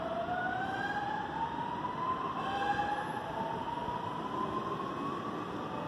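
CPTM electric commuter train accelerating away from the platform, its traction motors giving a whine that rises in pitch in two steps over steady running noise.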